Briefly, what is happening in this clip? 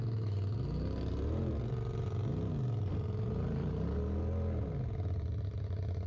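Polaris RZR side-by-side engine idling steadily.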